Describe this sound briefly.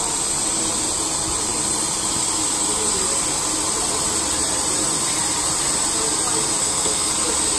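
GooDa TH-460NC duplex milling machine face-milling both sides of a steel block at once with its twin cutter heads: a steady cutting hiss with a high whine.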